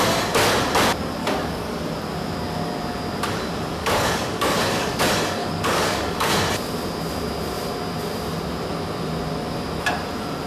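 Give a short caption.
Cleaver chopping through bone-in poached chicken on a thick wooden chopping block.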